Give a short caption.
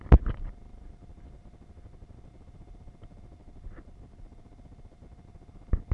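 Muffled knocks and bumps of an action camera in its waterproof housing being handled and moved in and out of the water, over a low steady rumble and a faint steady hum.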